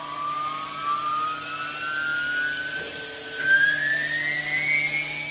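Airbus A320 jet engine spooling up, heard in the flight deck: a whine rising steadily in pitch over a steady low hum.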